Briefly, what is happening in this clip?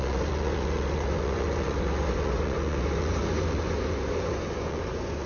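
Tractor-driven wheat thresher running steadily under load: the tractor engine's steady drone beneath the rushing whir of the thresher drum and fan as sheaves are fed in.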